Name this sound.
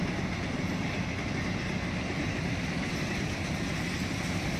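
train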